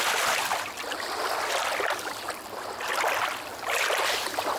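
Water sloshing and lapping in soft, uneven swells about once a second, after a louder rush of water that dies away in the first second.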